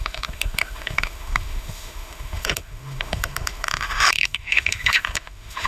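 Irregular sharp clicks of the angler's pincers bouncing off the GoPro case as he moves. From about three and a half seconds in, wading boots splash through shallow water.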